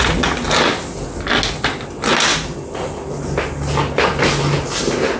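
A quilted leather handbag with a chain strap being lifted and handled on a tabletop: several short knocks and rustles, the loudest about two seconds in.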